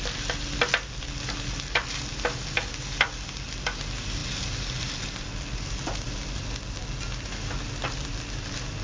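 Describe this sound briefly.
Gochujang-marinated pork belly sizzling on a foil-lined tray over a gas grill, stirred and scraped with a plastic ladle, over a steady low hum.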